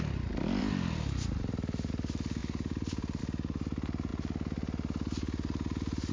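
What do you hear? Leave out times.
Yamaha YZ250FX dirt bike's single-cylinder four-stroke engine running at a steady idle.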